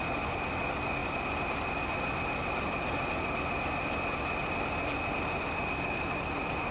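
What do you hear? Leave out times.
English Electric Class 40 diesel locomotive's 16-cylinder turbocharged engine running steadily after a warm start. A loud, steady turbocharger whistle rises slowly in pitch over the running engine.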